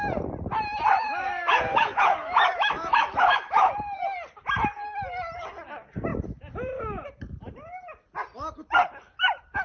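Dogs yelping, howling and barking excitedly in many overlapping high calls, dense at first and thinning out in the second half.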